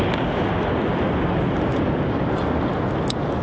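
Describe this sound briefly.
120 mm mortar round exploding on a distant ridge.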